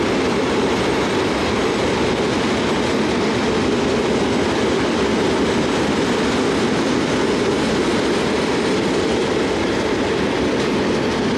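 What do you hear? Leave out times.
Freight train of gas tank wagons rolling past, a steady, loud noise of wagon wheels on the rails.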